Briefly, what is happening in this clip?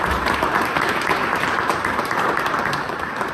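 Audience applauding.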